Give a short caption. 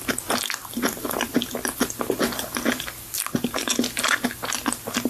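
Close-miked biting and chewing of a soft, cream-filled folding cake: a dense, unbroken run of quick mouth clicks and smacks.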